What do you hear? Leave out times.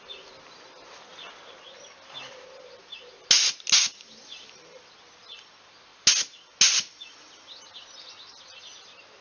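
Short blasts of compressed air from a handheld inflator gun, fired to blow aphids off rose buds. There are about eight sharp hissing bursts.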